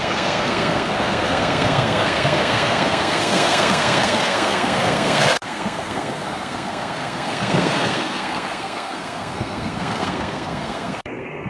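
Small sea waves washing up the shore in foam, the surf rising in a long swell that cuts off suddenly about halfway, then swelling again a couple of seconds later.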